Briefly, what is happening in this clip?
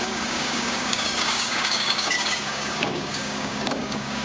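Rear-loading garbage truck running steadily while bins of glass bottles and cardboard are tipped into its hopper, with several bouts of clattering, clinking glass.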